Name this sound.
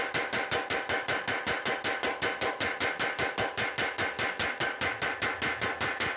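power hammer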